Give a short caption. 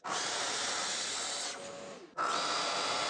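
Festool TS 55 plunge-cut track saw running and cutting through a board in two loud runs.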